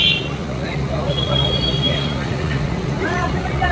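A steady low mechanical drone with indistinct crowd voices behind it. A high tone cuts off just after the start, and a faint thin whistle-like tone sounds between about one and two seconds in.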